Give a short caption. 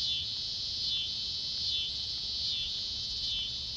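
Insect chorus.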